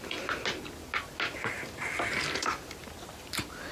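Someone drinking from a plastic bottle: a string of faint, short, sharp clicks and gulps, about eight or nine in four seconds, with a brief soft hiss a little past the middle.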